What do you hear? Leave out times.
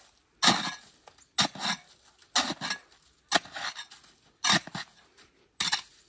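A long-handled hand tool chopping into packed snow, hacking out the inside of an igloo mound.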